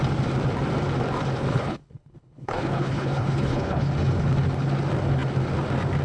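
Benchtop drill press running steadily with a small bit boring into a wooden handle. The sound cuts off abruptly for under a second about one and a half seconds in, then carries on.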